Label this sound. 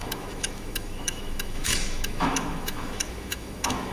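flasher relay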